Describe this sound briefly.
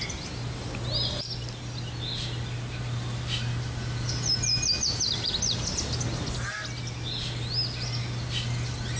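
Wild birds calling.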